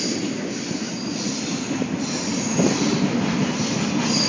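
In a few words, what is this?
freight train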